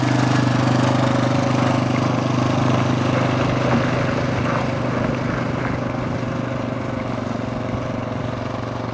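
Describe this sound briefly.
Speed-skate blades scraping and cutting into natural lake ice as a pack of marathon skaters passes, with short scratchy strokes.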